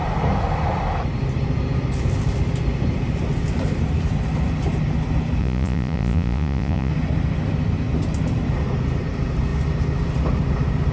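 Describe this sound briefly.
Steady low rumble of a diesel train running, its higher noise shifting in tone a few times.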